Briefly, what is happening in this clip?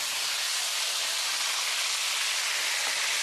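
Seasoned shrimp frying in hot oil, a steady loud sizzle.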